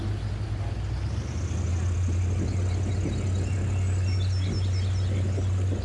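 Airboat engine and propeller running under way, picking up speed about a second in, then holding a steady low hum with a faint high whine above it.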